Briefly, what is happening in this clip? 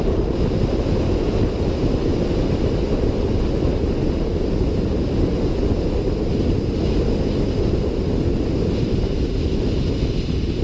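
Wind rushing over an outside-mounted camera with the Cessna Cardinal's engine and propeller droning steadily underneath on a landing approach.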